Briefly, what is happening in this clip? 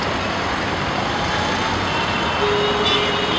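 Busy intersection traffic: a steady din of car and auto-rickshaw engines and tyres, with short vehicle horn toots sounding again and again.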